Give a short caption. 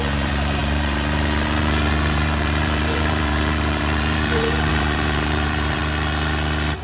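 Diesel engines of a John Deere 5210 GearPro and a Swaraj 744 tractor running hard under load as the two pull against each other in a tug-of-war.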